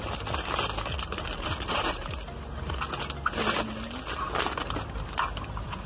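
Clear plastic packaging crinkling and rustling as an instax mini film pack is handled, with a few sharp clicks from the camera and film pack, one standing out about five seconds in.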